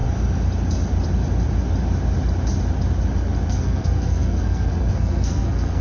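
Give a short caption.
Steady low drone of a car ferry under way: the ship's engine rumbling unchanging, with a constant rush of wind and water over it.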